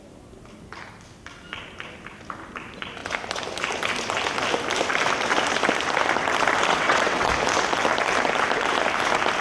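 Audience applause in a hall: a few scattered claps at first, building over about three seconds into full, steady clapping from the whole crowd.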